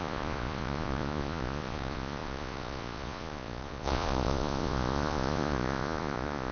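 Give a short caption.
Heavy storm surf on the Lake Michigan shore.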